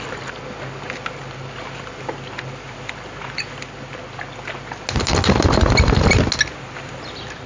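A brown hyena shaking its wet shaggy coat: a burst of rustling, flapping noise about five seconds in that lasts about a second and a half. Before it, only faint small ticks.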